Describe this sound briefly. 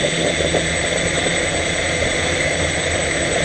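Electric motors and propellers of a home-built AeroQuad quadcopter whirring steadily in flight, heard from on board, with a steady high whine.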